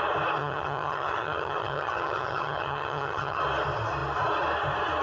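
Static hiss from a CRT 7900 CB transceiver's speaker, tuned to 27.225 MHz in AM, with a faint distant station barely audible under the noise. The hiss drops a little about half a second in.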